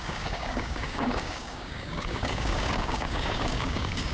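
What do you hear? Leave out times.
Wind buffeting an action camera's microphone over the rumble of a freeride mountain bike's tyres on a steep dirt trail, with frequent short knocks and rattles as the bike rolls over roots.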